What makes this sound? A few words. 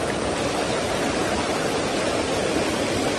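weir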